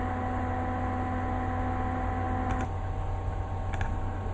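Low, steady electrical hum with a few faint steady tones over it, one of which stops about three seconds in, and a couple of faint clicks.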